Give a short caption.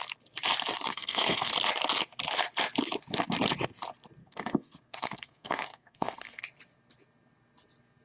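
Plastic wrapping on a box of football trading cards being torn open and crinkled.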